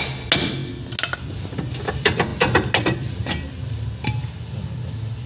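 Sharp metallic clinks and knocks, about a dozen scattered through, as a Honda Jazz's rusty rear brake drum is worked loose and pulled off the wheel hub; the first few ring briefly.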